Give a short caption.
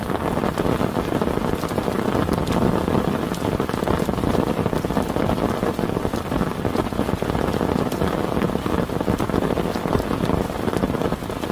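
Heavy rain falling steadily on a clear plastic tarp shelter and wet ground: a dense, even hiss full of fine drop ticks.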